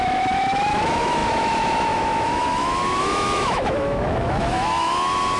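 Brushless motors (Racerstar BR2205 2600KV) of an FPV racing quad, recorded by its onboard Runcam 3 camera's microphone: a loud whine that shifts in pitch with throttle, dropping sharply about three and a half seconds in, climbing again and falling once more near the end, over a rough low noise.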